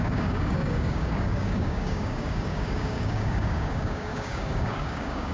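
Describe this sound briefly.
Street traffic: a steady rumble of passing vehicles, with a few brief sharp clicks.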